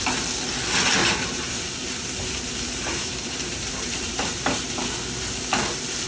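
Cauliflower rice stir fry sizzling in a steel skillet while a wooden spatula stirs it, with a few scraping strokes against the pan. The loudest stroke comes about a second in.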